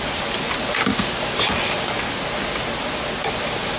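A handful of light clicks and taps from batteries being seated in a plastic timer case and the case being handled. The sharpest click comes about three and a half seconds in.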